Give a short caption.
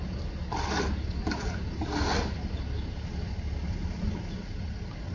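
Car engine idling: a steady low hum, heard from inside a car.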